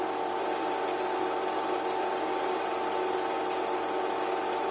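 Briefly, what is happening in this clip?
Home-movie film projector running, a steady, unchanging mechanical whir with a few constant tones.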